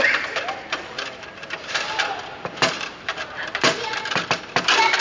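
Table football in play on a Bonzini table: sharp knocks and clacks of the ball against the figures and the rods, with three loud knocks about a second apart in the second half, over a low murmur of voices.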